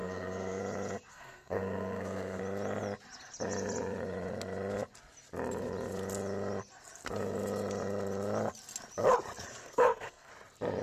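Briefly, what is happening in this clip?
Tibetan mastiff puppy growling over the bone it is chewing, guarding it.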